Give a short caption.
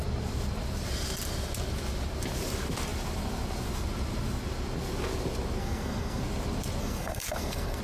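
The Caterpillar C13 inline-six diesel of a 2009 NABI 40-foot transit bus running steadily, heard inside the cabin from the rear seats near the engine. A few sharp clicks and rattles come through, the loudest late on.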